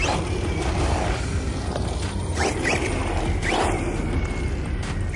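Redcat Volcano EPX PRO brushless RC monster truck running: a faint motor whine over a steady low rumble, with several short rushing sweeps as it drives, the loudest about two and a half and three and a half seconds in.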